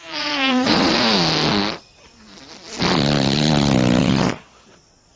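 Two long fart noises about a second apart, each a buzzing blast lasting well over a second with a pitch that wavers, dipping and rising.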